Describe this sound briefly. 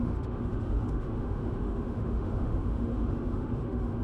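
Steady car-cabin rumble of engine and road noise picked up by a windshield dash cam while driving slowly in town traffic, with a steady low hum throughout.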